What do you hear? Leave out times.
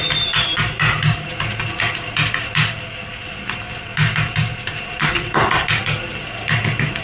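Fingers and palm patting coiled wheat parotta dough flat on a granite countertop: sharp slapping taps in quick runs of several, with short pauses between runs.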